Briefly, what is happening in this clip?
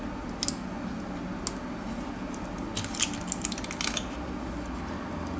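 Small metal hand tools, a precision screwdriver and tweezers, clicking, tapping and scraping against a smartphone's internal brackets and circuit board: scattered light ticks in small clusters.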